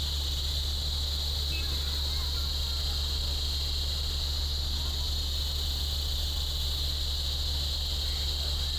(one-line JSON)
{"title": "Ludrong Zur Lam 11 NE, Thimphu, Bhutan - Tree Ears Recording of Cicadas", "date": "2022-10-02 13:21:00", "description": "Tree Ears Recording of Cicadas - 2. October 2022 - Recorded with Sonorous Objects SO.1 mics and Centrance Mixerface to iphone.", "latitude": "27.49", "longitude": "89.64", "altitude": "2314", "timezone": "Asia/Thimphu"}